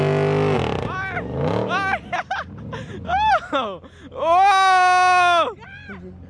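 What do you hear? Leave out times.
Dodge Charger 392's 6.4-litre HEMI V8 revved hard in repeated rising and falling swells against the held brake during a burnout, spinning the rear tyres into smoke.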